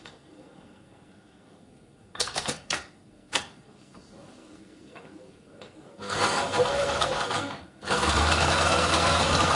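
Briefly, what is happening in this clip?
Kenmore Ultra Stitch 12 sewing machine zigzag-stitching through thick layered fabric. It runs in stretches.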